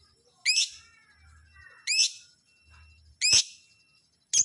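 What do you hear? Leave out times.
Lovebird calling.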